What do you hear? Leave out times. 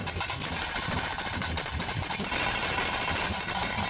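Several large barrel drums (dhol-type) beaten with sticks in a fast, dense, unbroken rhythm, the folk drumming that drives a fire-torch dance.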